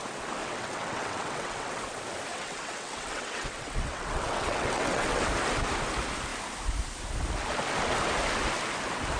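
Sea water rushing and splashing along a sailing boat's hull under way, swelling in surges, with wind buffeting the microphone.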